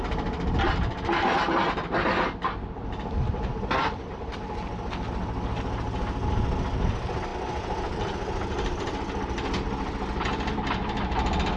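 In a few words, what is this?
forklift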